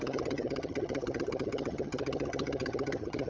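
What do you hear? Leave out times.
Harley-Davidson Sportster 1200's V-twin engine running with a fast, even pulsing.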